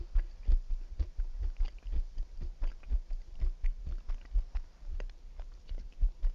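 A man chewing peanuts: irregular small crunches and mouth clicks.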